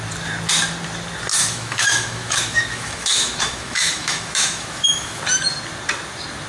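A flat mop being pushed over a tiled floor: a string of sharp, irregular clacks and knocks, with a few short squeaks a little past the middle, fading out near the end.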